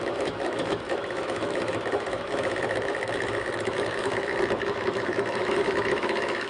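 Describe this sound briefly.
Wood lathe spinning a 2x4 blank while a turning gouge cuts it round: a steady rough hissing cut over a low hum, with brief breaks where the tool lifts off.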